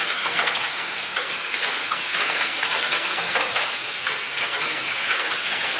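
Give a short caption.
Automatic junction-box assembly machine running: vibratory bowl feeders rattling their loads of small metal parts, with a steady hiss and frequent light clicks from the pneumatic actuators.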